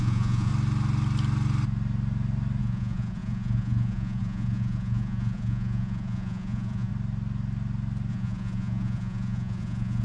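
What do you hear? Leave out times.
An engine runs steadily at constant speed, pumping water from a tracked firefighting carrier out through a fire hose, with the hiss of the hose jet spraying into a tree.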